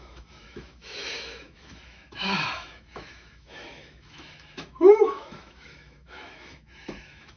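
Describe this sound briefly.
A man breathing hard and gasping from exertion.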